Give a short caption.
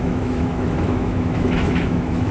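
T8K-503 tram running on its rails.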